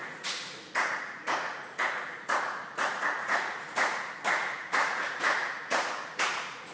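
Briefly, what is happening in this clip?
A table tennis ball bounced over and over, each bounce a sharp click with a short ring in a large hall.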